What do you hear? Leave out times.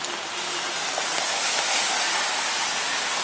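Steady rain falling and splashing on wet pavement.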